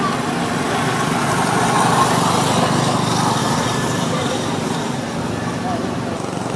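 A motor vehicle engine running in the background, growing louder about two seconds in and then fading.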